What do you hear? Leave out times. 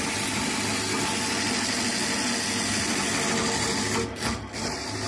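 Electric walk-behind floor grinding machine running steadily as it is pushed across a concrete roof slab: a loud, continuous grinding noise over a low motor hum.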